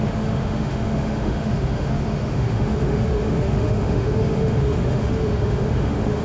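Airbus A380 cabin noise heard from a window seat while taxiing: a steady low rumble of the engines and airframe, with a faint steady tone that comes in about two and a half seconds in.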